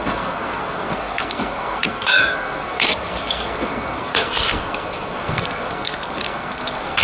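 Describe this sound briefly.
Utensils and food clicking and clinking against an enamelled pot as the dish is assembled, several separate sharp taps, one with a short ring.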